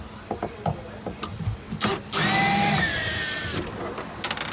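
Milwaukee FUEL cordless drill-driver backing out a screw: its motor whines for about a second and a half, the pitch dipping slightly partway through. Small clicks and knocks of the bit and panel come before it.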